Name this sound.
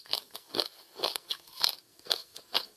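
chewing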